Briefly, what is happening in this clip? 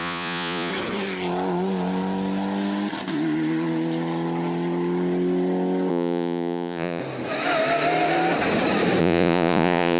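Rally car engines, among them a Mitsubishi Lancer Evolution's, revving hard up and down through gear changes as the cars drive a closed mountain road. Several short passes are cut together.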